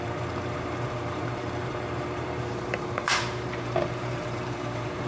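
Steady low kitchen hum over a wok of sauce on the stove. About three seconds in come two light clicks and then one sharp click, with a small knock a second later, as the glass sesame oil bottle is handled and put away.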